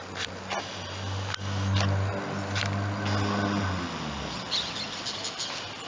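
A steady engine drone that drops in pitch and fades out about four seconds in, with short runs of rapid, chattering bird calls at the start and again near the end, and a few sharp clicks.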